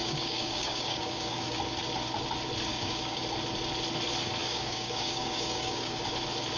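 Pieces of ham and bacon sizzling steadily in olive oil in a frying pan as they are stirred with wooden chopsticks, with a couple of light taps about two and a half seconds in and a faint steady hum underneath.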